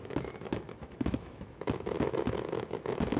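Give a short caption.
Fireworks display: aerial shells bursting in quick, irregular succession, a string of sharp bangs and cracks.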